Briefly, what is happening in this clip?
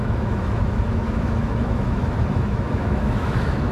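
Steady drone of a classic Chevrolet Chevelle's engine, with tyre and wind noise, heard from inside the car while it cruises at road speed. A few brief knocks and clicks sound over it.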